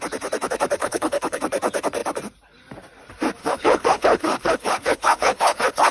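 A cloth scrubbed rapidly back and forth over woven sofa upholstery to lift a biro ink stain, in quick even strokes about eight a second. The rubbing stops briefly partway through, then starts again.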